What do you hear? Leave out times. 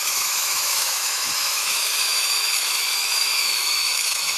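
Black & Decker 16-inch corded electric hedge trimmer running, its steady high motor whine and reciprocating blades cutting through brush and vines.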